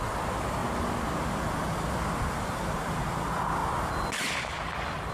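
A single sharp shot about four seconds in, over steady wind noise and low rumble.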